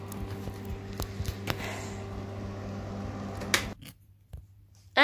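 Snips and clicks of scissors cutting cardboard over a steady electric hum. The hum cuts off suddenly about three and a half seconds in. Near the end there is a short high-pitched vocal sound that swoops up and down.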